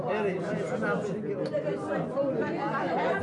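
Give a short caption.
Several voices talking at once: overlapping chatter with no single clear speaker.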